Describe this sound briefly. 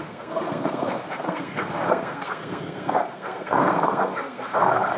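An adult Great Dane and a Great Dane puppy growling in play as they tug and shake a rope toy.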